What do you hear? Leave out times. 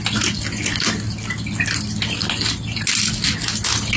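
Several kittens eating dry kibble from a shared plate: faint, irregular crunches and crisp clicks as they chew.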